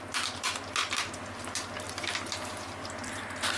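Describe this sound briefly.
Wooden chopsticks clacking against a frying pan while stirring ground pork in sauce.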